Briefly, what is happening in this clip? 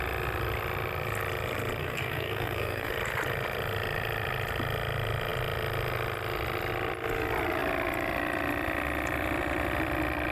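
Shallow seawater sloshing and splashing as hands work a mesh shrimp trap, over a steady hum.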